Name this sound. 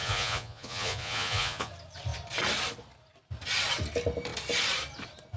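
shovel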